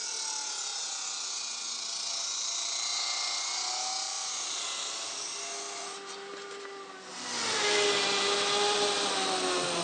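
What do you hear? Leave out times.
Power saws cutting through heavy timber beams: a steady cutting noise whose pitch wavers as the blade is fed through the wood.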